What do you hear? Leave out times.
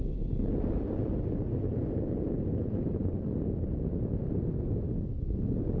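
Low, steady rush of airflow buffeting a hang glider's wing-mounted camera microphone during a fast glide.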